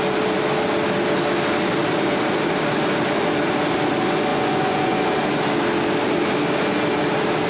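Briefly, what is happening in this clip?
HDPE pipe extrusion line running: a loud, steady machine drone with a low hum from its motors and pumps.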